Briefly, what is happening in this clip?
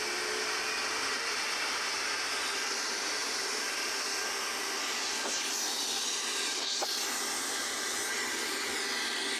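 Jet engines of a Boeing 737 on the ground at taxi power.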